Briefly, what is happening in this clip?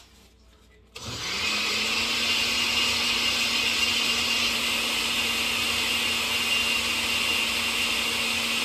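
Countertop blender blending a liquid mix of toasted wheat flour and water. A knock as the lid is set on comes first.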